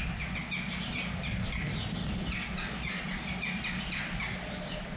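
A quick, steady run of short, high chirps, each falling in pitch, several a second, over a low background rumble.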